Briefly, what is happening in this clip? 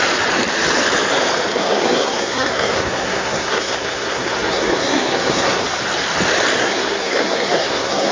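Small sea waves washing and lapping over a rocky shoreline.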